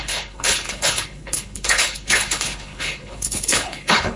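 Thick 1.8 mm enamelled copper wire being pulled through and wound around a Fair-Rite 240-43 ferrite toroid by hand: an irregular run of scrapes and light clicks as the wire slides through the core and taps against it.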